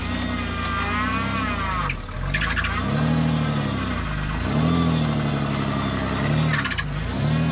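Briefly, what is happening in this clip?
Off-road buggy's engine revved up and down over and over.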